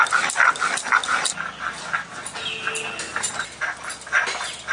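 Rhythmic scraping of a stone roller pushed back and forth over a flat grinding stone (shil-nora), grinding wet spice paste, about three strokes a second.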